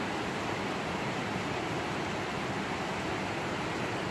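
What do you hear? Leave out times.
Heavy downpour.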